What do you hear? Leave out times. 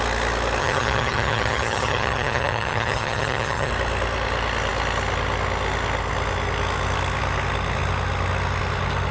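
Ford 8000 tractor's six-cylinder diesel engine running steadily under load as it pulls a five-furrow plough through the soil.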